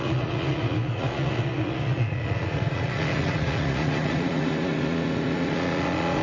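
Ligier JS P3 LMP3 race car's Nissan 5.0-litre V8, heard from inside the open cockpit while lapping. The engine note drops in pitch about one and a half seconds in, holds a steady lower note through a corner, and starts to climb again at the end.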